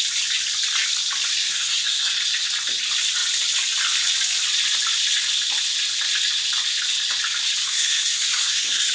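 Lemongrass sizzling steadily in hot cooking oil in a steel wok, stirred with a metal spatula: the first stage of frying, to make the oil fragrant before the onion goes in.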